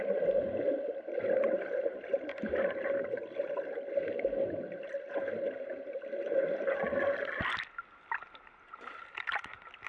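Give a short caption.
Muffled underwater sound picked up by an action camera held under the sea: a steady hum with gurgling and bubbling water.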